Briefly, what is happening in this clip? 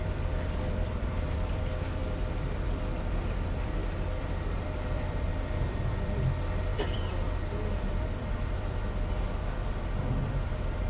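Steady low mechanical rumble with a constant hum from a cruise ship's engines and machinery.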